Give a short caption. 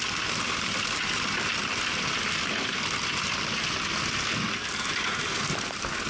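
A fishing boat's engine running steadily under a constant rush of water and splashing, with no break throughout.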